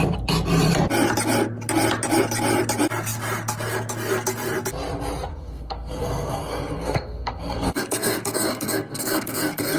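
Hand metal file being pushed in repeated strokes across the steel cheeks of an axe head, thinning them to reshape the grind.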